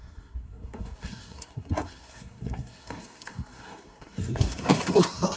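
Footsteps and scuffing as a person clambers over wet ground and scrap debris, with irregular knocks and thumps. A man's voice comes in near the end.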